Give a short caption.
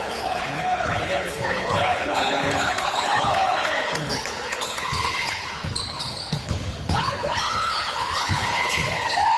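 Gym basketball play: a basketball bouncing on the hardwood and people calling out, with a hall echo.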